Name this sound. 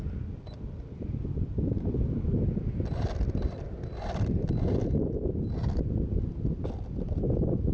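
wind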